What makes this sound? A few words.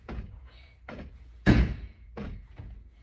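thud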